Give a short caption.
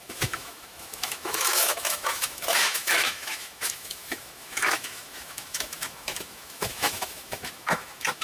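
Hollow bamboo poles and split bamboo halves knocking and clattering together as they are handled and laid down, in scattered clusters of sharp clacks with quiet gaps between.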